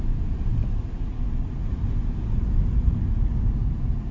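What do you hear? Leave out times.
Steady low rumble of a passenger vehicle's engine and road noise heard inside the cabin on the move.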